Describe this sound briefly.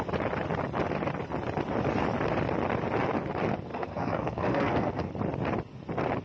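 Wind buffeting the microphone of a motorcycle riding at speed, loud and gusty, with the bike's engine running underneath.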